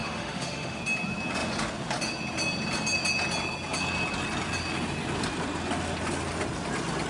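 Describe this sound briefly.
Miniature ride-on amusement train running on narrow-gauge track: a steady mechanical rumble with a low hum as it rolls past.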